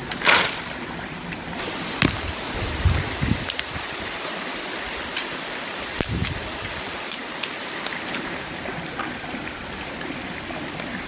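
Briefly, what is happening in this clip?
Steady high-pitched buzzing of forest insects.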